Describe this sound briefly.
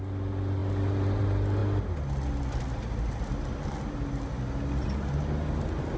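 Mitsubishi Pajero's 2.8-litre 4M40 four-cylinder turbo diesel running under way, heard from inside the cabin.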